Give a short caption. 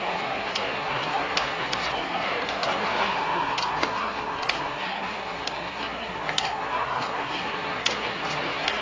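Wind blowing through the trees in slow gusts.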